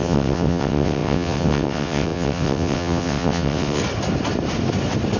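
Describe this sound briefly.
Passenger train running at speed, heard from an open coach doorway: a steady rushing rumble of wheels on rail with a rapid clatter of clicks over the rail joints.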